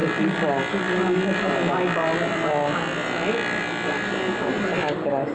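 Corded electric hair clippers running with a steady buzz while cutting hair on a mannequin head, switched off shortly before the end.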